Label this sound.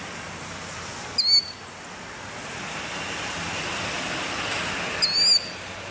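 crossing bell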